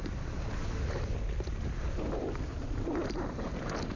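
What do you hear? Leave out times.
Heavy wind buffeting on the microphone of a camera moving fast down a dirt trail, with several louder bursts of noise from the ride along the way.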